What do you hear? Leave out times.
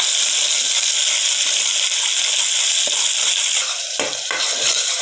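Onions and ginger-garlic paste sizzling in hot mustard oil in a pressure cooker while being stirred with a spatula.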